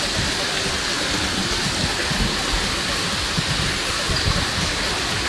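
Steady rush of water splashing from fountain jets spouting out of dragon sculptures into a pond, with scattered low thumps.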